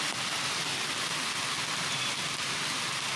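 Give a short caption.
Steady, even rain-like hiss, with a few faint sharp ticks scattered through it.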